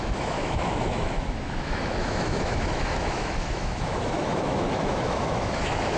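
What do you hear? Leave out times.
Sea surf washing onto a beach in a steady rushing noise, with wind buffeting the microphone in low rumbles.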